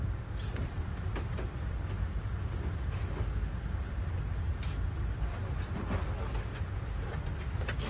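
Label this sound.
vehicle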